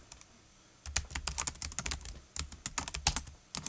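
Typing on a computer keyboard: a couple of lone keystrokes, then a quick run of key clicks from about a second in, as a short search phrase is typed.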